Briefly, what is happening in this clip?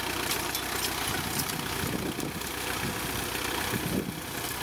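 Fordson Model N tractor's four-cylinder engine running steadily under load while pulling a trailed plough.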